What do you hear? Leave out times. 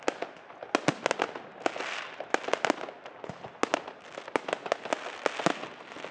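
Aerial fireworks display: shells bursting overhead one after another, a dense, unbroken run of sharp bangs and crackles.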